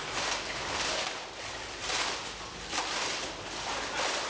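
A wearable piñata of taped plastic cups being struck again and again, the plastic crunching and clattering with each blow, a hit every half second to a second.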